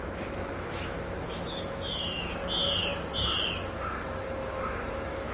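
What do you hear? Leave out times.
Wild birds calling.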